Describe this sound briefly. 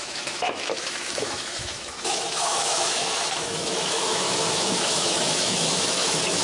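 Marinated chicken neck meat sizzling steadily in a frying pan.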